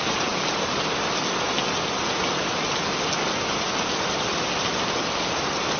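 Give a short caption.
Steady rain falling: a dense, even hiss that holds at one level, with scattered faint drop ticks.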